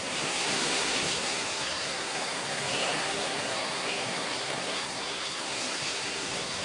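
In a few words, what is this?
sea waves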